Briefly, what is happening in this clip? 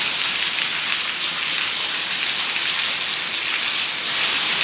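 Heavy monsoon rain falling on a paved courtyard: a steady, dense hiss of rain with many small drop splashes and taps.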